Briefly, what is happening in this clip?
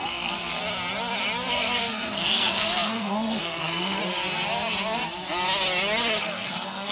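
Several 1/5-scale gas RC trucks' small two-stroke engines revving up and down together as they race, their pitches rising and falling and crossing one another, louder at times as the trucks come nearer.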